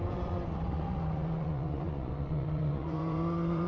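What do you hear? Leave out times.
Triumph Street Triple 765 RS motorcycle's inline three-cylinder engine running hard at road speed, its pitch climbing and easing with the throttle and stepping abruptly several times at gear changes. Wind rumbles on the microphone underneath.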